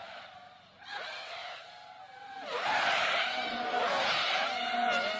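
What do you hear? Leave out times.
FPV racing quadcopters flying through the gates, their motors whining with a pitch that rises and falls as the throttle changes.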